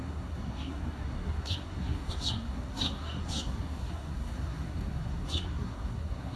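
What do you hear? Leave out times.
House sparrows chirping.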